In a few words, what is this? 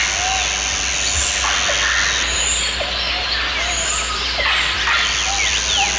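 birds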